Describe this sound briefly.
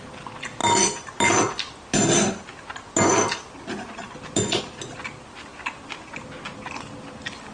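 Metal fork and spoon clinking and scraping against a pasta bowl as spaghetti is twirled and eaten.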